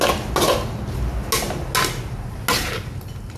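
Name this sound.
spatula and wok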